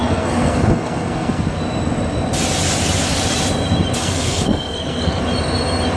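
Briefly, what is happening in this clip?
Diesel-pushed push-pull commuter train rolling slowly past, wheels squealing as it slows into the station.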